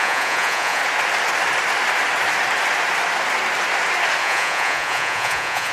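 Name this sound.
audience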